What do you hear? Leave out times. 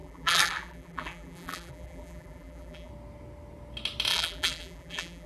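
Steel case bolts and washers clinking and clicking against an aluminium Subaru EJ22T engine crankcase as they are handled and set into their holes, in short bursts.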